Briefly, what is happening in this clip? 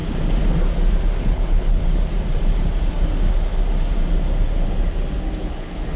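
Jeep Wrangler JL driving on a rough off-road trail: a continuous, uneven low rumble of engine, drivetrain and tyres on rocky ground.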